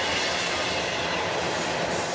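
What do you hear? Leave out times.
Double-stack intermodal well cars rolling past close by.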